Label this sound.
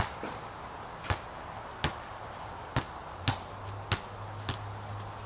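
basketball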